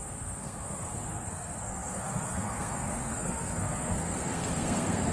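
Outdoor background: a steady high-pitched insect drone over a low hiss of wind noise, slowly growing a little louder.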